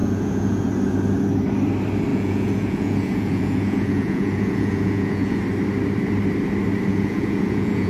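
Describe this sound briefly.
Diesel engine of a Vögele asphalt paver running steadily at close range.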